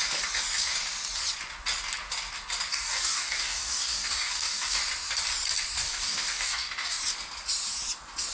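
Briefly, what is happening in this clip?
Aerosol spray-paint can hissing as black paint is sprayed onto a brick wall, long near-continuous sprays broken by a few short pauses.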